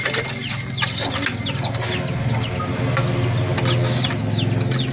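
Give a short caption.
Clay roof tiles clacking and scraping against one another as they are lifted and shifted by hand, a string of sharp clacks throughout.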